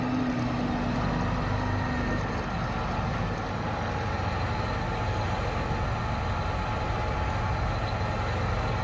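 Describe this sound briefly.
John Deere 8430 tractor's six-cylinder diesel engine easing down as the tractor comes to a stop.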